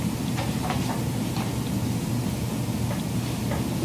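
Classroom room tone: a steady low hum with a handful of faint, scattered clicks and ticks.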